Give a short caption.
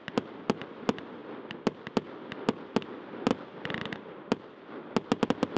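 30 mm Category 4 fireworks battery (cake), Color Glittering Willow, firing: a few separate sharp cracks.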